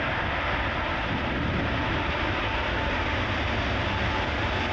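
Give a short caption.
Airbus A321neo's two turbofan engines running on the runway as the jet rolls.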